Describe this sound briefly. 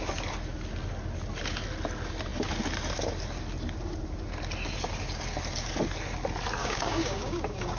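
Yardlong bean pods being snapped off trellised vines by hand, with leaves rustling and a few sharp clicks, over a steady low hum.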